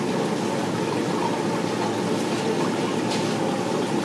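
Steady running and bubbling water of a live seafood tank's circulation and aeration.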